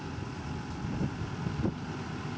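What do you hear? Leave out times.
Case CVX 130 tractor's diesel engine running steadily as it pulls a Claas Liner 2900 twin-rotor rake windrowing cut grass.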